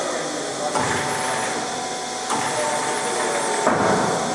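Concrete block-making machine (vibropress) line running: steady machine noise with several clanks about a second and a half apart as the pallet of fresh blocks is moved out on the conveyor. A steady motor whine sounds for over a second in the latter half.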